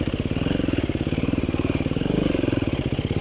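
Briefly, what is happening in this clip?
Dirt bike engine running at low, varying revs.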